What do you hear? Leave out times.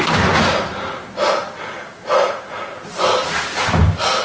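A front door being worked: quick clicking and rattling at the handle.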